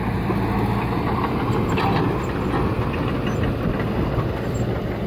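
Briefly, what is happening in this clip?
Caterpillar E120B hydraulic excavator's diesel engine running steadily while it digs, with a few sharp knocks and clatters of rocks and soil dropping from the bucket.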